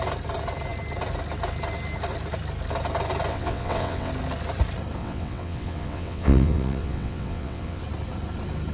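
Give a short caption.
Car engine running at idle, about 1,000 rpm, after a dead battery has been jump-started. The engine runs but has no power on the accelerator, and the check-engine light is on. A few clunks and knocks sound over it.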